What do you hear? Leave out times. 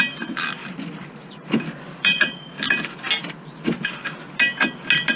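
Ratchet spanner clicking in quick runs as it turns the bolts of a clutch pressure plate on the flywheel.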